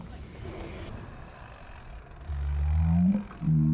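A BMX bike rolling in fast on a packed-dirt trail, its tyres giving a low hum that rises in pitch for about a second from halfway through, breaks off, then returns briefly near the end as the bike reaches the jump.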